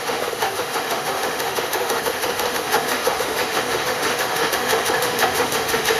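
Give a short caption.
A 14-inch PCD flycutter on a vertical milling machine, spinning at about 600 RPM and taking a cut across an aluminum engine-block deck at maximum table feed: a rapid, regular ticking of the insert striking the metal over a steady machine hum.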